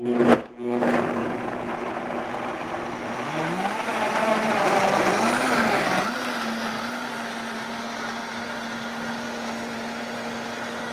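Vitamix blender switched on and ramped from low up to high speed, its pitch climbing and wavering as it chops through carrots, pineapple, lemon, ginger and ice in water. It is loudest just before about six and a half seconds in, then settles into a steady high-speed whir as the mix turns smooth. A short tone sounds about half a second in, before the motor starts.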